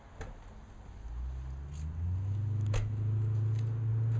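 A few sharp clicks of keys and a latch on a ute's canopy door, over a low steady rumble that comes up about a second in and grows louder.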